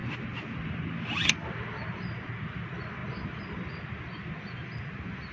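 Outdoor ambience at a pond: a steady hiss with faint, evenly repeated high chirps. A short swish rises sharply in pitch about a second in and cuts off suddenly, and a brief low thump comes near the end.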